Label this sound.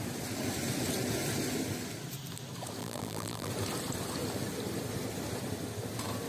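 fire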